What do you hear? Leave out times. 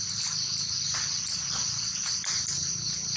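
Steady high-pitched drone of insects in the trees, with a few short crackles and rustles of dry leaf litter as macaques move about on it.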